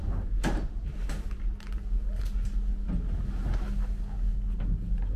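Scattered light knocks and clicks over a steady low hum.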